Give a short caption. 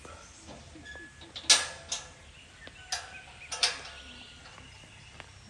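Sharp metallic clanks from a tall metal-bar gate as its latch and bars are worked open.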